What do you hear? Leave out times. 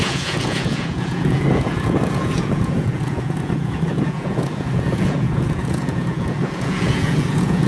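Small motorcycle engine running steadily while riding, heard from the rider's seat, under a constant rushing noise.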